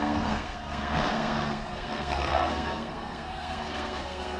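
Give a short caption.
Radio-controlled model aircraft in flight.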